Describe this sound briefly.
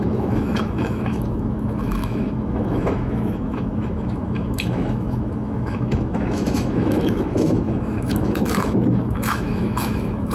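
Close-miked chewing and biting of fried chicken nuggets: soft, wet mouth sounds and small clicks.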